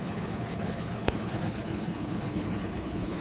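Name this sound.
machine hum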